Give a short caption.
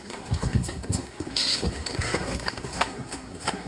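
Hoofbeats of a ridden horse loping on the soft dirt footing of an arena, a run of uneven thuds and clicks.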